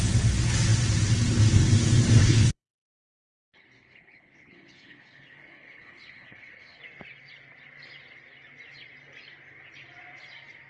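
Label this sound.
frying pan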